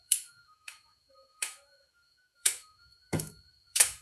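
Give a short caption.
AA batteries snapping onto a flashlight's magnetic tail cap and onto each other.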